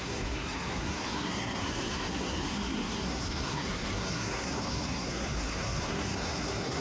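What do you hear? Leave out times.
Wind buffeting the microphone over surf washing on a sandy beach.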